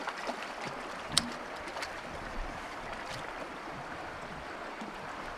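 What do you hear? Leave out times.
A mountain creek running steadily over rocks.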